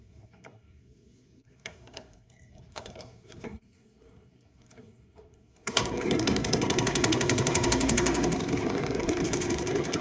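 A few light knocks as an ambrosia maple bowl blank is fitted on the lathe. About five and a half seconds in, the lathe is spinning the rough, out-of-round blank and a gouge takes an interrupted roughing cut, with a loud, rapid rhythmic chatter.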